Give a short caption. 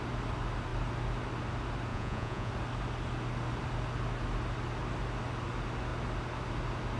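Steady rushing background noise with an even low hum underneath, unchanging throughout.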